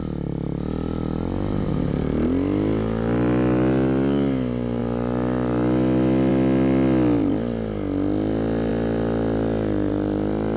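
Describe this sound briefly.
Snow vehicle's engine under load in deep snow, its pitch rising and falling repeatedly with the throttle.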